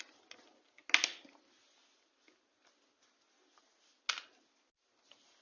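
Plastic clicks and snaps from a keypad mobile phone's housing being pressed back together around a new display, with two sharp snaps about one second and about four seconds in and softer ticks between.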